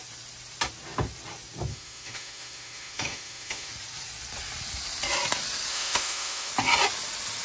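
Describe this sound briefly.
Floured calamari frying in oil in a cast-iron skillet, sizzling steadily with scattered sharp pops and clicks.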